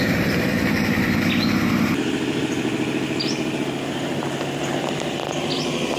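An engine runs with a fast, even beat and cuts off suddenly about one and a half seconds in. After that a bird repeats a short rising chirp every second or so over quiet outdoor background.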